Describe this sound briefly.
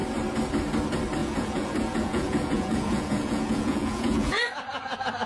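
Walking-pad treadmill running, a steady motor hum and belt rumble under a walking cat.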